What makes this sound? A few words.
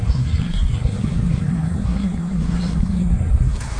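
rumble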